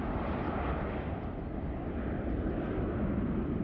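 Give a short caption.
Boeing 737's twin CFM56 turbofan engines at takeoff power through the takeoff roll, liftoff and initial climb. The sound grows steadily louder.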